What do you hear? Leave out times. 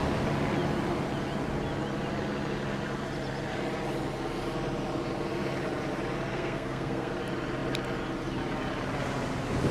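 Ocean surf breaking and washing up a sand beach in a steady rush, with wind buffeting the microphone. A faint low hum runs underneath.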